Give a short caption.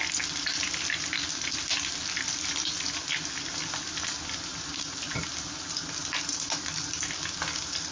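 Chicken wings frying in hot oil in a frying pan: a steady sizzle full of small crackling pops.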